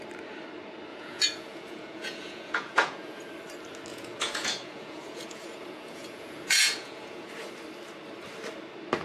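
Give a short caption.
Pliers and thin sheet-metal pieces being handled and set down on a steel workbench: irregular sharp metallic clinks and clanks, a dozen or so scattered hits with short gaps between them.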